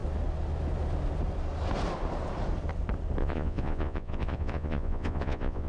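Wind buffeting a camera microphone mounted outside a 4WD at highway speed, over the steady low rumble of the vehicle and its tyres on the road. From about two and a half seconds in, the wind comes as rapid pops.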